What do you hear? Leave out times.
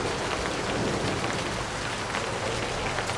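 Steady light rain with traffic on wet roads: vehicles pass with a rise and fall of tyre hiss several times.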